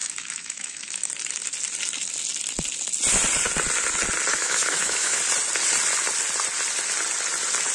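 Hot oil in a wok crackling and popping as spice seeds are tipped in, then sizzling louder and steadily from about three and a half seconds in as sliced onions go into the oil.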